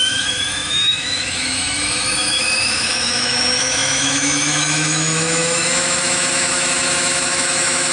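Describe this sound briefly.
SAB Goblin electric RC helicopter spooling up on its brushless motor.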